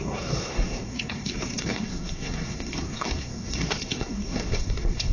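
Eating by hand: chewing, with scattered irregular clicks as fingers work the food on the plates.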